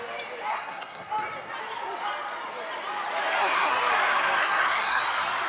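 Basketball dribbled on a hardwood gym floor over the chatter of a crowd in the bleachers. About three seconds in, the crowd noise swells louder.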